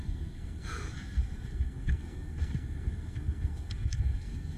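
Wind rumbling on a handheld camera's microphone, with scattered knocks and clicks of handling and footsteps.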